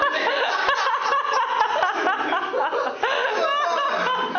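People laughing, a man's hearty laughter among them, with chuckling and snickering running through.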